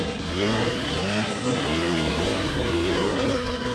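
Dirt bike engine revving, its pitch rising and falling several times as the throttle is worked.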